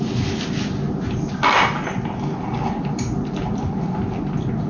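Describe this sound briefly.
A lemon half pressed and twisted on a small citrus juicer.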